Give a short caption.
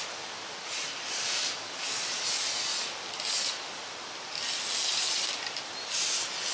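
Aerosol spray can hissing, aimed at a chainsaw bar and chain.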